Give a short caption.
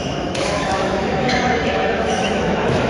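Badminton rally in a large hall.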